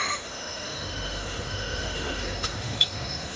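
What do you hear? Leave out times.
Belt-driven abrasive grinding wheel running.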